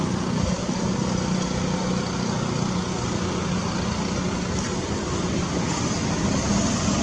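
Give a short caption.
A steady engine-like hum, as of a motor running at idle, over a constant hiss.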